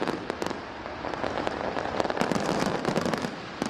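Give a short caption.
A fireworks display at full intensity.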